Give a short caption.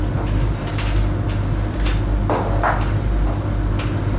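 Small clicks and knocks.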